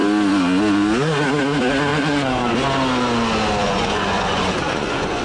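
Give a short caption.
Motocross bike's engine heard from on board while riding a lap, its pitch climbing and dropping back again and again as the throttle is opened and closed between rises and corners of the dirt track.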